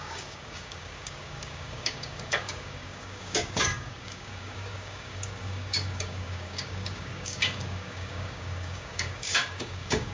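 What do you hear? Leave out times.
Irregular metallic clinks and clicks of a wrench and brake hardware being handled while the caliper bolts of a front disc brake are loosened, over a steady low hum.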